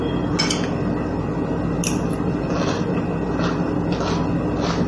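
A person eating with a spoon: a few sharp clicks of the spoon against a ceramic plate of rice, then soft chewing, over a faint steady hum.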